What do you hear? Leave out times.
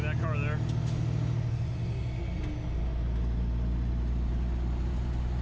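Diesel engine of a semi-truck heard from inside the cab as the truck pulls back onto the highway and picks up speed. The low engine drone drops and comes back several times as the driver works up through the gears.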